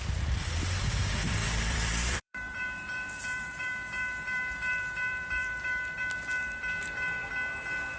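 Wind buffeting the microphone, then after a cut a distant train horn sounding one long chord of several notes held together for about six seconds.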